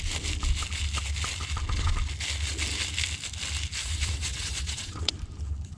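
Salt being sprinkled by hand over pieces of raw rabbit meat on a plastic cutting board: a faint patter of small ticks and a soft hiss over a low steady rumble, with one sharp click near the end.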